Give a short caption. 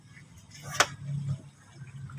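A few isolated sharp clicks.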